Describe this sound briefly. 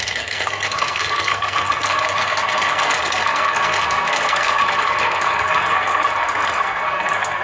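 Marbles and toy vehicles rolling down a marble-run track: a continuous dense rattle of small clicks with a steady ringing tone.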